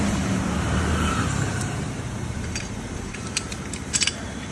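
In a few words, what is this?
traffic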